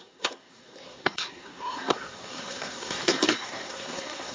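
A few sharp clicks, then eel and okra curry bubbling and sizzling steadily in an open aluminium karahi over a wood fire.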